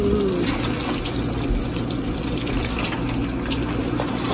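Wet, sticky squelching of a spoon stirring creamy bowtie pasta in a skillet, with small ticks of the sauce and spoon.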